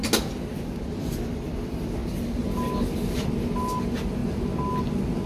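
Door-closing warning of a Hamburg U-Bahn DT5 train: a short beep about once a second, starting about two and a half seconds in, signalling that the doors are about to close. A steady low hum from the standing train runs underneath, and there is a single click near the start.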